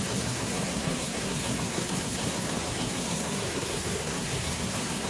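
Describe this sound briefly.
HighTex GLK700-5030 heavy-duty programmable pattern sewing machine running steadily, stitching a 300 mm wide webbing lifting sling with thick thread as its clamp frame moves the webbing under the needle.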